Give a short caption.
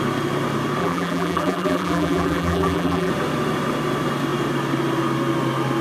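Food processor motor running steadily, its kneading blade spinning through bread dough.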